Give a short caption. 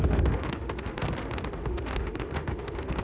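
Outboard motor on a small speedboat running at speed, a steady drone over a rush of wind and water.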